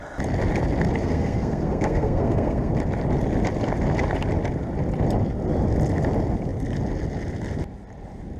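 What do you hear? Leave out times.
Wind buffeting the microphone of a camera on a moving bicycle, over the low rumble of the tyres rolling on track and road.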